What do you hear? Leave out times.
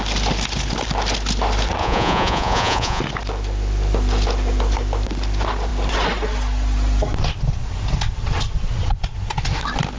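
Workshop assembly sounds: carved wooden parts being handled, knocked and fitted together, with scattered clicks and knocks.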